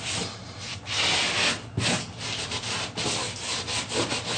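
Cotton towel wiping hard across a plasterboard ceiling in repeated back-and-forth strokes, a dry scrubbing rub. The towel is rubbing off the chalky, powdery filler on the patch before priming.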